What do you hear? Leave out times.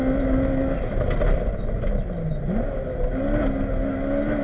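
Honda Civic rally car's engine heard from inside the cabin at stage pace: the revs climb, drop sharply at each upshift and sag under braking before pulling again.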